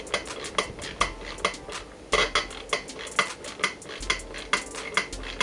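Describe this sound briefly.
Hand screwdriver driving a screw into a wooden board.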